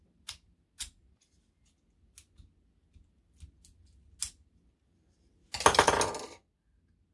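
Small model parts and tools being handled on a workbench: a run of sharp, separate clicks and taps, then a short, louder rattle about five and a half seconds in.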